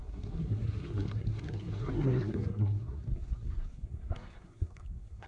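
Water splashing and sloshing along an outrigger canoe's hull and paddle as it is paddled, over a low rumble, with a few short knocks.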